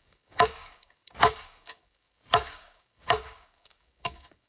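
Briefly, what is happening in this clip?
Machete chopping into a wooden log: a lone chop.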